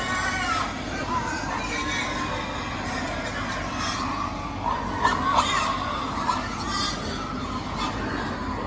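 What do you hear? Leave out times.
A crowd of young pigs, about two months old, squealing over and over as they jostle for feed at a crowded feeder, with a few louder, sharper squeals now and then.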